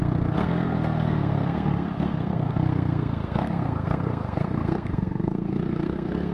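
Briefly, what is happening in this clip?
Small motorcycle engine running under way, heard from the rider's seat.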